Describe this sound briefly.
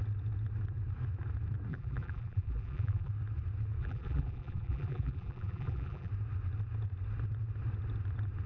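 AT-S tracked artillery tractor driving with its V12 diesel engine running, a loud steady low drone heard from inside the crew cab.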